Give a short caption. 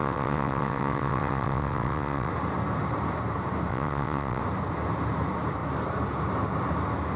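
Cabin noise of a small Cessna in flight: the single piston engine and propeller drone steadily, with no change in power.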